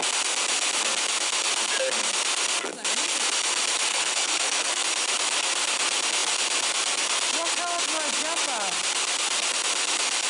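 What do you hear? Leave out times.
Loud, steady radio static hiss from a small LCD radio played through a cube speaker, used as a ghost-hunting spirit box.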